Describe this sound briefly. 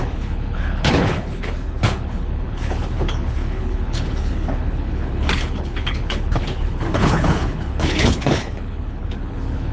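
Scrap metal, aluminum and sheet steel, clanking and banging as it is pulled about and thrown, many irregular knocks, some ringing briefly, over a steady low hum.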